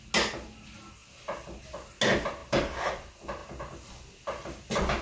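Wooden spoon stirring spaghetti in a pan, knocking against the pan a few times.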